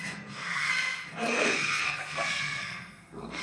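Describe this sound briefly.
A macaw vocalizing.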